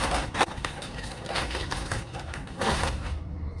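Baking paper crinkling and rustling as it is folded and pressed into a cake tin to line it. The crackling stops a little after three seconds in.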